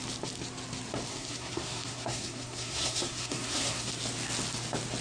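Dry-erase marker writing on a whiteboard: a handful of short, irregularly spaced ticks and taps as the pen strokes the board, over a steady low room hum.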